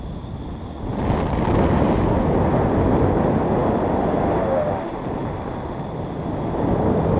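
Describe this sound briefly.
Wind buffeting the microphone of an action camera held out in the airflow of a paraglider in flight.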